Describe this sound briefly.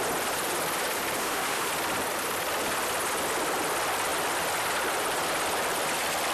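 MH-60S Sea Hawk helicopter flying low over a carrier flight deck; its rotor and engines make a steady, even rushing noise throughout.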